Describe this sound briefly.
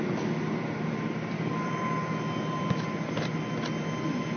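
Automatic car wash tunnel machinery running: a steady mechanical hum with spraying water and soft-cloth wash curtains working over a car.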